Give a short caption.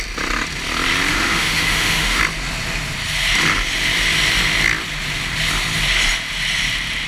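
Dirt bike engine revving up and falling off again and again as the bike is ridden hard around a motocross track, with wind rushing over the mounted camera's microphone.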